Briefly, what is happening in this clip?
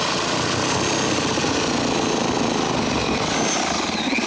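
Corded reciprocating saw with a metal-cutting blade running continuously as it cuts a circle through wooden roof decking. It starts suddenly, and its pitch wanders up and down as the blade bites.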